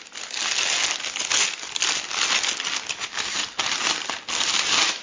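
Clear plastic bag crinkling and rustling as hands open it and slide a tower CPU cooler out, with a few brief lulls.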